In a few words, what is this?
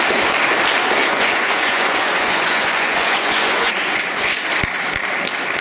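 applause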